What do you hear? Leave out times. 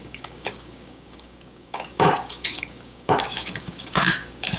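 Hands pressing a flexible LED light strip into a plastic headlight housing.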